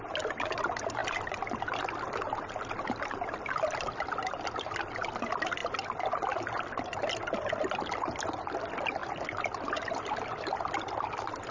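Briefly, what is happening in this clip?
Shallow water trickling and rippling over smooth rock: a steady, busy run of small splashes.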